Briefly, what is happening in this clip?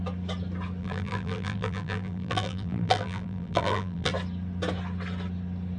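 Kitchen utensils knocking and scraping against pots and dishes, many short irregular clicks spread throughout, over a steady low machine hum.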